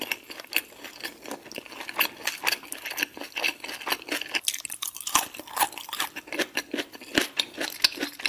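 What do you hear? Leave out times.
Close-miked chewing and biting of a soft-tortilla street taco: a dense, continuous run of small crunches and mouth clicks.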